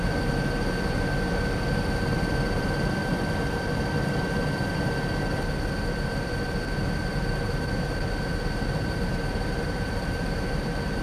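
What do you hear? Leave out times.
Steady helicopter noise: a constant low rumble with an unchanging high turbine whine.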